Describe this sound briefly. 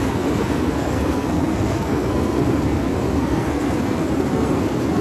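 Steady rushing of water churned up while riding a motorcycle through a flooded street, mixed with the bike's running and wind noise.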